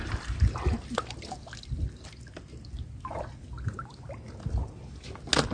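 Small drips, splashes and wet rustles as floating lily pads are handled and lifted out of the water, with scattered low thumps and a sharp knock about five and a half seconds in.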